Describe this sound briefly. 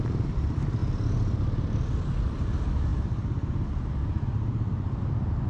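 Road traffic running past, a steady low rumble of vehicle engines and tyres.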